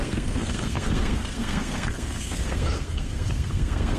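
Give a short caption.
Mountain bike ride down a rough trail: wind rushing over the microphone, swelling and fading, with frequent rattles and knocks from the bike over bumpy ground.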